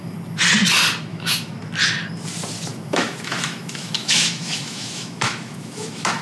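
Scattered soft clothing rustles, light taps and quiet breathy laughs as a man shifts along a bench and puts his arm around the man beside him, picked up close on a clip-on microphone. Two sharper clicks come about five and five and a half seconds in, and a faint steady hum runs underneath.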